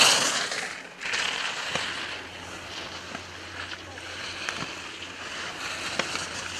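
Rushing wind and water noise, surging loudly about half a second in, with scattered light clicks and knocks.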